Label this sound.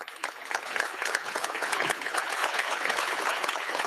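applause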